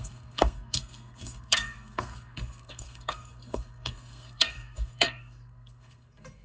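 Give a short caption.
A spoon clicking and scraping against a stainless steel bowl while tossing seasoned bellflower-root strips.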